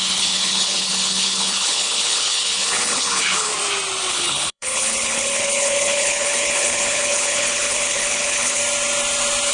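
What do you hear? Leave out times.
A few light clicks and knocks.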